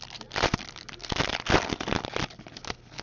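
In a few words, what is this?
foil wrapper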